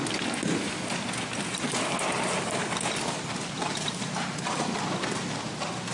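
Horse loping on the soft dirt footing of an indoor arena: faint hoofbeats, louder as the horse passes close between about one and a half and two and a half seconds in, with one sharp knock about half a second in.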